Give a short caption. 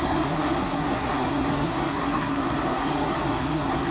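Cabin noise of a Boeing 747-400 taxiing with its General Electric CF6-80C2 engines at idle: a steady drone with a held tone that drifts slightly in pitch.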